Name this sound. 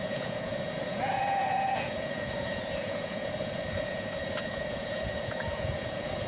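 drone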